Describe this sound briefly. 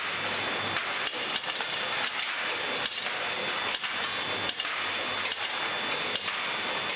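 Skew rolling mill running, rolling a red-hot steel bar into balls between its spiral-grooved rolls: loud steady machine noise with a thin high whine.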